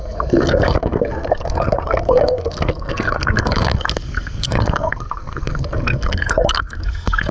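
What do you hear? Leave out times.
Underwater water noise picked up by a camera in an underwater housing: gurgling and sloshing with many irregular small knocks and clicks, changing abruptly a couple of times.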